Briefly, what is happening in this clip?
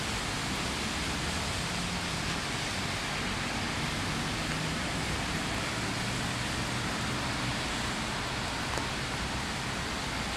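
Steady rain falling, an even hiss that does not let up. A faint low rumble of distant road traffic comes and goes underneath.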